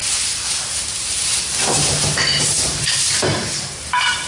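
Motorcycle wheel rims being handled and set down on a workbench: a few separate knocks and clatter, the loudest about three seconds in.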